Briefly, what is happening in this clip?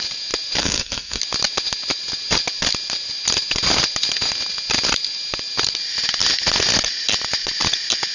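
Irregular clicks, knocks and scrapes of a spoon stirring dough ingredients in a mixing bowl.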